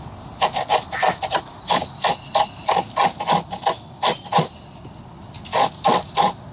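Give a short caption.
Thin metal bangles on a wrist jingling in quick bursts of clinks as the hands work.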